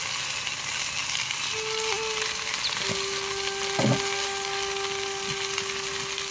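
Chopped okra frying in an iron karahi over a wood fire, with a steady sizzle. A steady tone is held in the background from about two and a half seconds in, and there is one soft knock about three and a half seconds in.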